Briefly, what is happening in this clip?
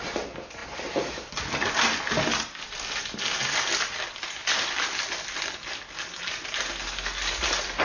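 A cardboard box being handled and opened by hand: a few knocks and taps.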